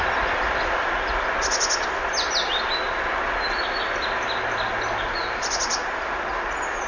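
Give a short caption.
A 2TE116 twin-section diesel locomotive running light, its engine and wheel noise a steady rumble that fades gradually as it moves away. Small birds chirp repeatedly over it.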